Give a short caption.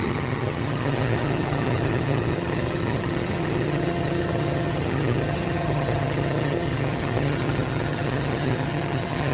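Diesel engines of a Case 770 backhoe loader and a Mahindra Yuvo 415 DI tractor running steadily side by side while the backhoe loads earth.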